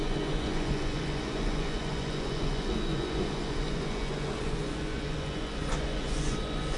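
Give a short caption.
Panospace FDM 3D printer running as it lays down its first layer, a raft: the stepper motors whine in several steady tones that shift as the print head changes moves.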